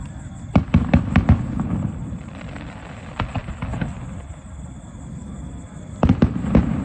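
Fireworks display: aerial shells bursting, with a quick cluster of sharp bangs about half a second in and another around six seconds in. Lighter pops are scattered between, over a continuous low rumble.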